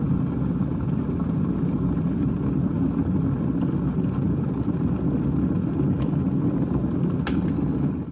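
A steady low noise, then a sharp high ding about seven and a half seconds in that rings on briefly.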